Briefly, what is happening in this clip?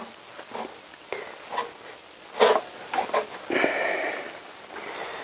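Irregular metal clicks, knocks and short scrapes of a hand tool working against a motorcycle engine's cylinder block and crankcase.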